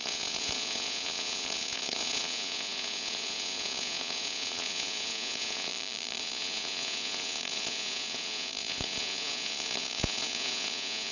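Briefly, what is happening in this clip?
Wire-feed (MIG) welder arc running a continuous bead on a steel truck frame, a steady hissing crackle without a break.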